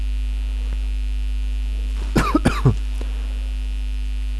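Steady low electrical hum, with a short cough a little past halfway through.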